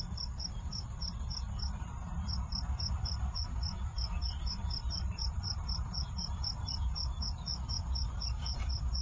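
A cricket chirping steadily: short, evenly spaced high-pitched chirps, about four a second, over a low steady rumble.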